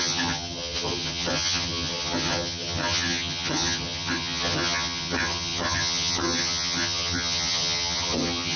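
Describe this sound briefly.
Food sizzling in hot oil in a pan while a spoon or spatula stirs it, scraping and clinking against the pan over and over.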